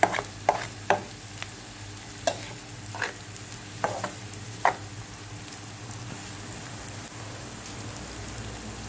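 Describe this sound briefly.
Chopped shallots, garlic and ginger sizzling steadily in hot oil in a non-stick frying pan, being sautéed until crisp. A plastic spatula stirs and knocks against the pan, with irregular sharp clicks for most of the time.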